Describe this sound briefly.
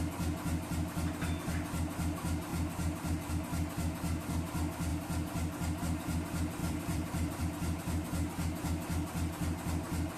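Self-contained air power hammer idling: its motor and compressor running with a fast, even, low chugging beat, the ram not striking.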